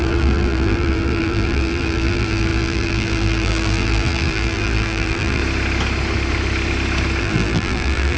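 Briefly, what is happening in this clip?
Engine of a homemade tractor running steadily, driving the hydraulics of a tractor-mounted log splitter; its note shifts a few times.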